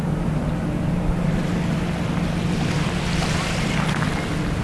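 Steady low engine drone, with a band of hiss that swells briefly past the middle.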